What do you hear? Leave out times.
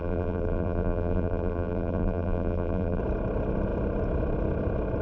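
Motorcycle engine running steadily at an even cruising speed, its pitch unchanging, with road noise underneath; the engine is freshly overhauled.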